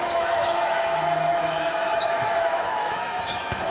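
Steady arena crowd noise at a college basketball game, with a basketball being dribbled on the hardwood court.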